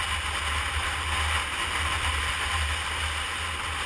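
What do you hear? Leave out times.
Steady wind rush and buffeting on the microphone of a 2013 Honda CBR250R ridden at road speed.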